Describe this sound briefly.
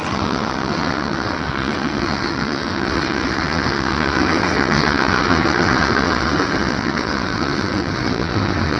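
Mixed freight train cars rolling past at close range: a steady rumble and clatter of steel wheels on the rails, with no horn sounding.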